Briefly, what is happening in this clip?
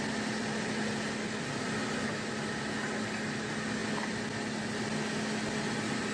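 Automatic wood copy shaper running, its spindle and cutters working wooden pieces: a loud, even machine noise with cutting sounds and short high whines coming and going.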